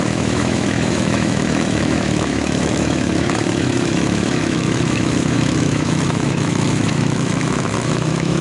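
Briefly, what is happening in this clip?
Small motorcycle engine running while riding a rough dirt trail, heard from the bike's own saddle.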